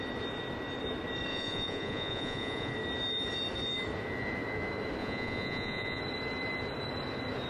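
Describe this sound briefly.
Double-stack intermodal freight train rolling past: a steady rumble and rush of the cars on the rails, with a high, steady whine over it.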